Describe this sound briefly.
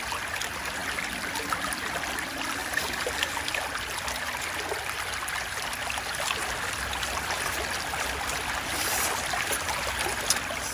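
Steady trickle of shallow flowing water, with faint fine crackles over it.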